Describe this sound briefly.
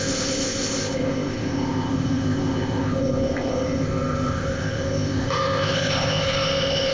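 CNC vertical milling machine at work.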